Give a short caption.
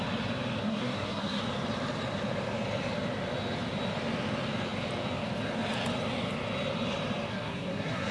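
Claas Jaguar 970 self-propelled forage harvester working under load, its engine, chopper and Direct Disc cutter bar chopping whole-crop triticale, with the tractor and silage trailer running alongside. A steady, dense machine noise with a thin high whine over it.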